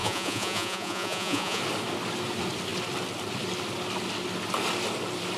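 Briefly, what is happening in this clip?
Sea waves washing on the shore with wind buffeting the microphone, a steady rushing noise with a faint low hum underneath.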